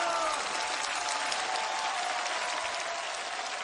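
Theatre audience applauding steadily.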